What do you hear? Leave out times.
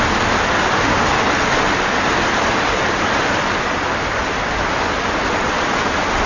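Steady rain falling, an even hiss of many drops.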